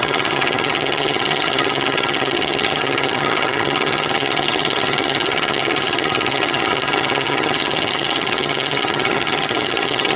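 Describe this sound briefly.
Film projector running steadily: an even mechanical whir with a steady hum.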